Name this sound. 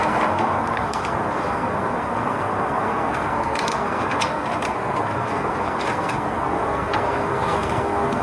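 wire handling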